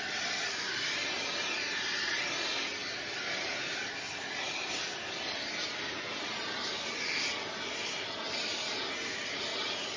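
Hand-held gas torch burning with a steady hissing flame.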